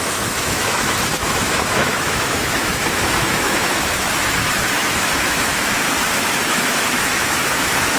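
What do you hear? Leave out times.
Floodwater pouring over the edge of a road in a steady rushing stream, splashing onto gravel below.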